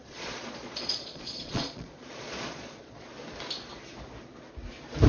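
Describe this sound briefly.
Rustling and crinkling of a plastic bag and lace trim being rummaged through, in uneven bursts.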